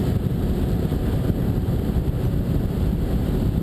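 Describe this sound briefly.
2009 Kawasaki Ninja 250R's parallel-twin engine running at road speed, its pitch climbing slowly as the bike gains speed, under heavy wind rush on the microphone.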